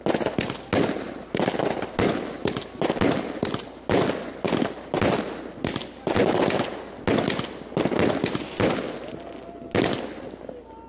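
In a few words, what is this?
fireworks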